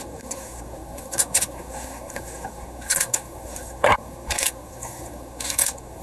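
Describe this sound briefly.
Scattered light clicks and taps of a spring-loaded ice cream scoop and metal spoons on a paper-lined baking tray as cookie dough is portioned and pressed into shape, with a few sharper knocks among them.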